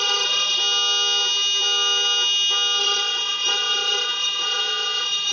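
Several car horns blaring at once in a traffic jam: a chorus of steady tones at different pitches, held almost without a break.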